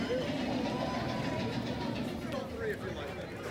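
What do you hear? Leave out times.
Several people chatting over steady mechanical noise from the cars of a mine-train roller coaster.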